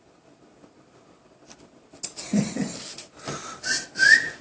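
Short, breathy whistles from a person, three quick rising chirps in the second half, with air hiss around them.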